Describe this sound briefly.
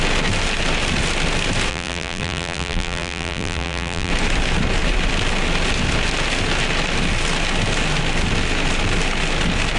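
Heavy rain pelting a car's windshield and body, heard from inside the car as a steady, dense hiss.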